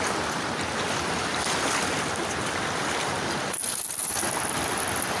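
Steady rush of river water and wind. About three and a half seconds in, a fishing rod is cast, with a sudden hiss of about a second as the line swishes out.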